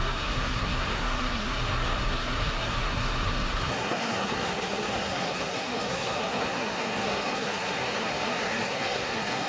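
Steady noise of a jet fighter in flight heard on board: engine and rushing air with a heavy low rumble. About three and a half seconds in it switches abruptly to a thinner, hissier jet noise with much less low end.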